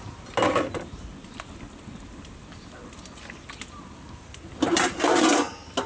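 Pieces of fish put into a pot of water, splashing twice: briefly about half a second in, then for longer about four and a half seconds in.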